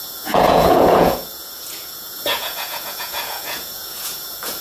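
A person's heavy breath out close to the microphone, lasting about a second, followed by a few faint light clicks.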